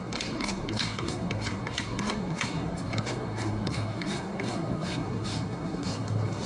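Shimano Stradic SW4000HG spinning reel and rod being handled, giving a quick, irregular run of light clicks, about three to four a second.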